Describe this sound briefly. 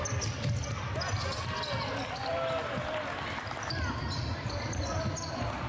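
Basketball being dribbled on a hardwood court, its bounces knocking repeatedly, with sneakers squeaking on the floor and players calling out.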